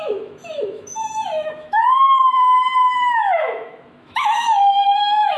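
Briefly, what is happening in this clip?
A puppy howling over and over.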